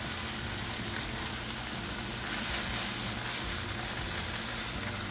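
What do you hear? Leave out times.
Browned ground beef sizzling steadily in a skillet while a wad of paper towel is pressed into the hot grease to blot it up.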